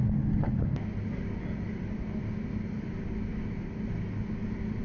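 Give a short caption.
Twin-cylinder steam engine of a sidewheel paddle steamer running, its crankshaft turning.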